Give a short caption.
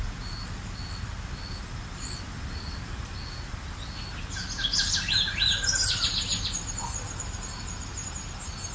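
Wild birds singing.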